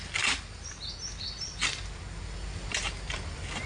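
Egrek pole sickle pulled through an oil palm crown, cutting at fronds and fruit-bunch stalks: three sharp cracks spread over a few seconds. Faint bird chirps come in between the first two cracks.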